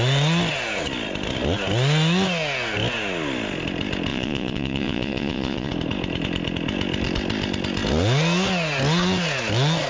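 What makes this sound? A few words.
chainsaw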